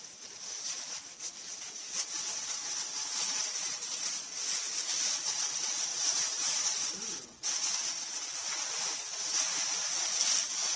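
Packaging crinkling and rustling as an item is handled and unwrapped: a dense run of small crackles, with a brief pause about seven seconds in.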